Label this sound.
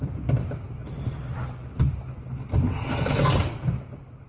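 switch panel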